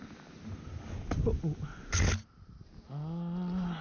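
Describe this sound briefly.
Skis running through deep fresh powder snow, a soft hiss.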